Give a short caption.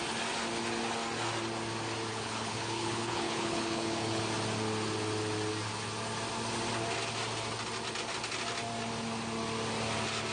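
Belt-driven wood sawdust machine (wood crusher) running steadily, a constant machine hum under a dense grinding hiss as wood is crushed into sawdust. The hum's pitch dips slightly a few times.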